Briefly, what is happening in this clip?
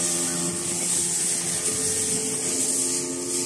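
Speedboat engine running at a steady drone under a rush of wind and water.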